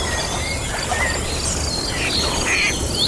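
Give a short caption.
Outdoor nature ambience.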